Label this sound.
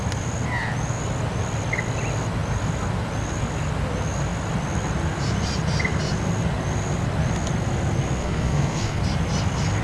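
level crossing bell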